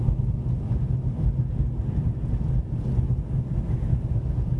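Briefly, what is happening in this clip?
Car driving on a city road: a steady low rumble of engine and tyre noise.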